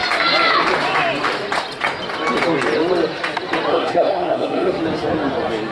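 Several voices shouting and cheering over a goal, loud at first and dying down into scattered chatter.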